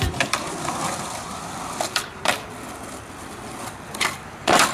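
Skateboard wheels rolling on concrete, with a few sharp clacks of the board, then a louder rough clatter of the board on a concrete ledge near the end.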